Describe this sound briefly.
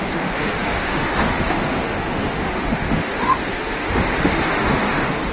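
Small sea waves breaking and washing at the shoreline, a steady surf noise, with wind buffeting the microphone.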